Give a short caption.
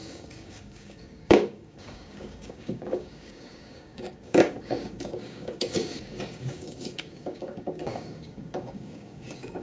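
Hands fitting a wooden block and a metal pivot pin onto a black stand plate.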